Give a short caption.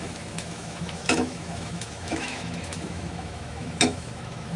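Fuchka (puri) shells deep-frying in hot oil, a steady sizzle, with a few sharp clicks and taps against the pan scattered through it.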